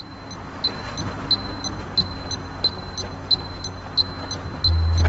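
Clock ticking: short, high, evenly spaced ticks about three a second, every other tick louder, like a tick-tock. A low steady rumble comes in near the end.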